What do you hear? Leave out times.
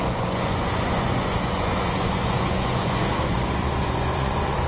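BMW GS adventure motorcycle's twin-cylinder engine running at road speed, with heavy wind rush over a camera mounted on the bike.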